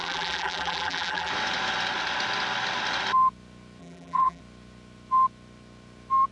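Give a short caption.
A few sharp clacks.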